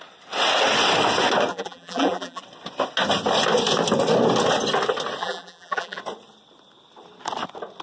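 Dry leaf litter and grass rustling and crunching as it is stirred with a stick. The noise is loud and dense with sharp cracks for about five seconds, then turns into lighter, scattered rustles and taps.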